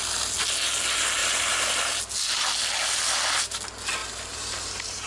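Water spraying from a garden hose nozzle onto potted herbs, a steady hiss that grows louder between about a half and three and a half seconds in. A steady low air-conditioner hum runs underneath.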